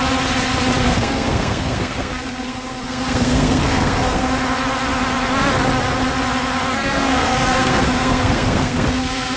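Holy Stone HS700 quadcopter's motors and propellers buzzing steadily in flight, heard close up from a camera mounted on the drone. The whine dips quieter about one and a half to two and a half seconds in, and its pitch wobbles briefly past the middle.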